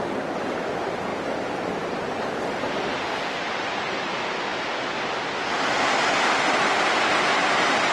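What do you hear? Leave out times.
Water rushing over a waterfall and its rock cascades as a steady roar.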